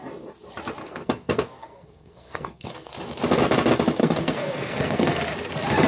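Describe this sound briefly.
Element RC Trailrunner 1/10 scale crawler driving over a concrete block and loose rubble: a few sharp clicks and knocks.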